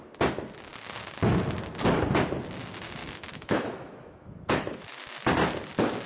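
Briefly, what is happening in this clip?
Pyragric consumer fireworks firing in rapid succession, with repeated sharp bangs of shots and bursts.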